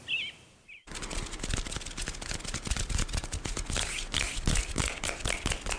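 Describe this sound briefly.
Small birds chirping a few times over an outdoor hiss.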